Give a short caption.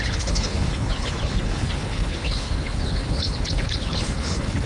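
Wild birds calling in the bush.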